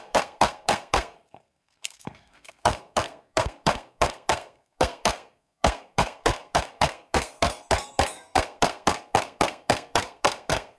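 Open-division 2011 pistol in 9mm Major firing rapid strings of close, sharp shots, about four to five a second, in three strings broken by short pauses about 1.5 and 5.5 seconds in as the shooter moves between positions.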